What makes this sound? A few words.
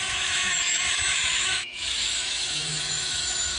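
RC motor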